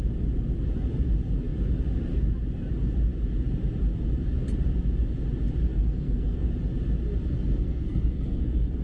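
Steady, loud low rumble of a vehicle in motion, unbroken throughout.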